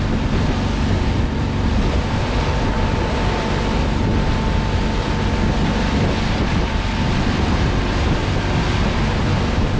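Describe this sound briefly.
Wind buffeting the microphone on a moving boat, a steady rush with the drone of the boat's engine underneath.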